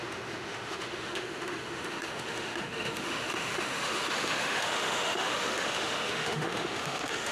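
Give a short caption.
HO scale model train running on the layout: the small electric motor and wheels of a Thomas the Tank Engine locomotive whirring along the track, pulling an open wagon.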